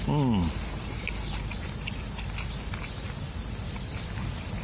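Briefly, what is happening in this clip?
Steady, high-pitched chorus of insects.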